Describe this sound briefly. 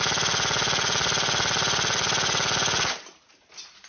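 Airsoft rifle firing on full auto at a riot shield, a long rapid stream of shots with BBs striking the shield.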